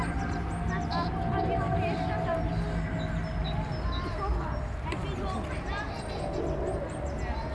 Ahrensfelde, Deutschland - playground near river Wuhle
playground ambience near river Wuhle, which is rather a narrow canal at this place, almost no flow. the place isn't very pleasant at all, and there are more grown-ups than kids.
(SD702, DPA4060)
Ahrensfelde, Germany